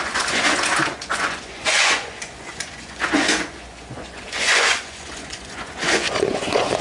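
Hand-handling noise: several short crackling, crunching bursts a second or so apart, with a longer stretch near the end, as something small is broken or peeled by hand over a plastic bowl.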